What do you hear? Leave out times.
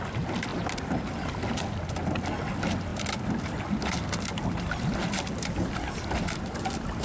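Single racing scull being rowed at light pressure: oar blades in the water and scattered sharp clicks from the oars and rigging, over a steady outdoor hiss.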